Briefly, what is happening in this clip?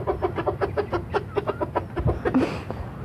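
Chickens clucking in a long, rapid run of short, soft clucks.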